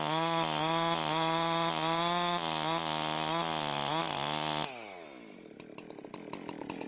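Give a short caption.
Ported two-stroke Husqvarna 372XP chainsaw bucking a fallen log.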